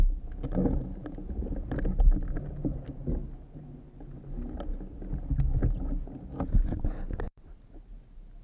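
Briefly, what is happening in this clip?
Muffled underwater sound heard through a camera mounted on a speargun.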